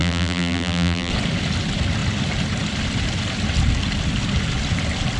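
Creek water running over rocks as a steady rush, with gusts of wind buffeting the microphone as an uneven low rumble.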